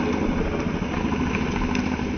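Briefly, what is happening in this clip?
Helicopter hovering close overhead.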